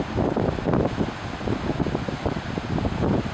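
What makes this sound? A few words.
wind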